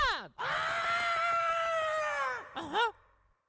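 A puppet character's voice shouts a word and then holds one long, high yell at a steady pitch for about two seconds, dropping away at the end. A short vocal sound follows.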